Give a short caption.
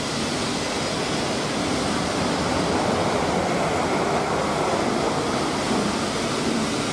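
Two LMS Black 5 4-6-0 steam locomotives pulling away from a stand: a steady hiss of steam that builds.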